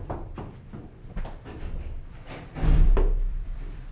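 Quick footsteps going down concrete stairs, then about three seconds in a loud, deep slam with a low rumble that fades over about a second.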